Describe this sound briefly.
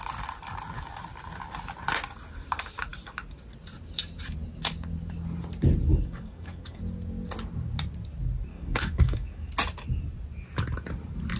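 Nikon FM2 35 mm film camera being handled: a run of small mechanical clicks.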